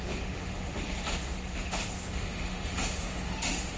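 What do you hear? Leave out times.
Indian Railways passenger coaches rolling past on the track: a steady low rumble with irregular clicks and clacks of the wheels over the rail joints.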